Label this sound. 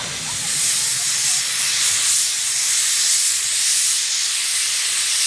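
steam locomotive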